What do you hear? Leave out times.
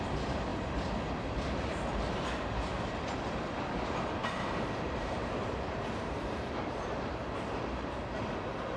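Freight train tank cars rolling past close by: a steady rumble of steel wheels on rail.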